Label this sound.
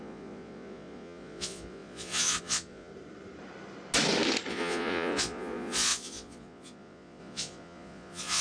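rifle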